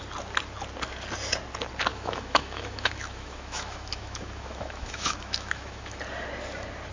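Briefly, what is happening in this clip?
Close-miked chewing and lip smacking while eating goat satay and rice: irregular wet clicks and smacks.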